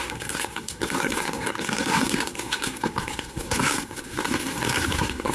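A plastic LEGO Minifigures blind bag and its folded paper leaflet crinkling and rustling in the hands as the bag is handled and the leaflet is pulled out and unfolded, in a dense run of irregular crackles.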